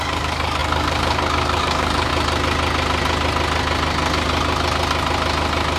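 Caterpillar 910 wheel loader's diesel engine idling steadily, heard close up at the open engine bay. It is being checked for oil leaks after its heat exchanger was replaced.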